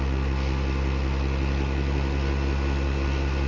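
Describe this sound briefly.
Paramotor engine and propeller running close behind the microphone, steady but changing with the throttle.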